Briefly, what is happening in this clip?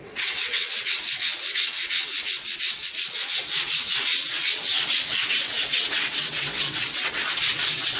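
Hand sanding with an abrasive pad on an engraved metal wheel hub, fast back-and-forth rubbing strokes that wear black paint off the raised carving.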